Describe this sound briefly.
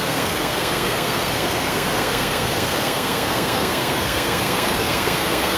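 Nanayo Falls, a waterfall, with its water rushing steadily.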